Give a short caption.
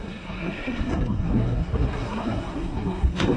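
Wind buffeting the microphone over water lapping at a boat's hull.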